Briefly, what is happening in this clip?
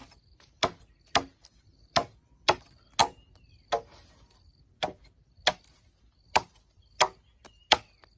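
Wood being chopped by hand with a blade tool.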